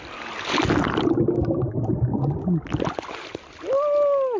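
A person diving into the sea: a splash about a second in, followed by about two seconds of loud, muffled churning water. Near the end comes a short held vocal call.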